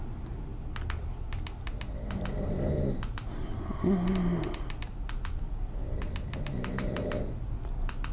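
A person snoring, three rasping snores a few seconds apart, the loudest about three and a half seconds in. Quick runs of button clicks come in between.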